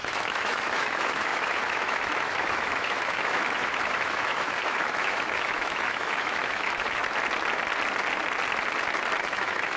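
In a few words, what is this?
applause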